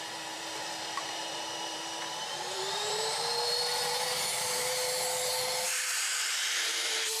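Vacuum cleaner motor running at low speed, then turned up about two and a half seconds in: its whine rises in pitch, grows louder and holds at the higher speed.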